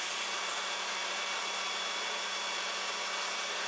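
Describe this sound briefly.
Steady machinery noise of a steel pipe painting line: a constant loud hiss with a steady hum running through it, and a few faint knocks.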